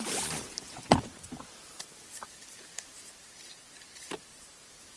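Handling noises in a boat: a flurry of rustling and light knocks, one sharp knock about a second in, then a few scattered faint clicks.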